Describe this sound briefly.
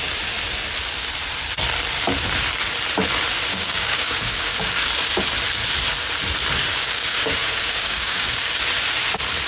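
Parboiled rice sizzling as it fries in hot oil with beans and vegetables in a stone-coated nonstick pan.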